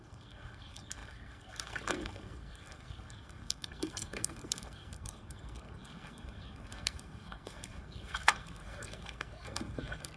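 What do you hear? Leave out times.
Labradoodle puppies wading and pawing in the shallow water of a plastic kiddie pool: irregular small splashes and sloshing.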